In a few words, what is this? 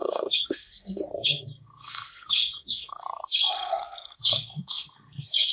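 bird, cat purr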